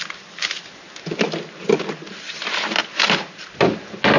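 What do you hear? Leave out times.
Camp gear being handled.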